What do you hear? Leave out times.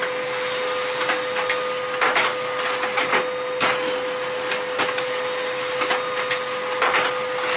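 Small desktop printer running: a steady whine over a hum, broken by irregular clicks and ticks from its mechanism.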